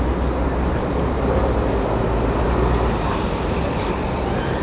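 Steady rumble of city road traffic passing close by.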